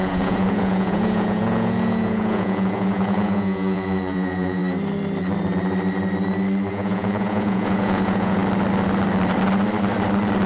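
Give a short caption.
Quadcopter's four MultiStar 2212 920kv brushless motors spinning 10x4.5 propellers, heard from the camera mounted on the craft: a loud, steady buzzing hum with wind noise.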